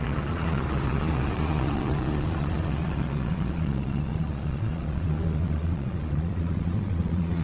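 Heavy road traffic with a bus engine running close by as vehicles crawl through a flooded street: a steady deep rumble under a constant hiss.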